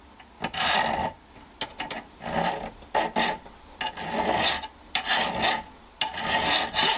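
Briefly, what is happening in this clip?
Flat hand file scraping the cut end of a length of model railway rail held in a small filing jig.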